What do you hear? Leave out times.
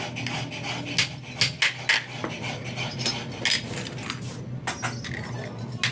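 Sheet-steel brick molds being handled and fitted together, giving irregular sharp metallic clanks and clinks, in clusters throughout.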